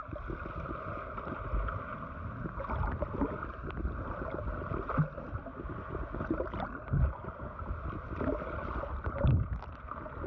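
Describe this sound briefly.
Underwater noise picked up by a camera held just below the sea surface.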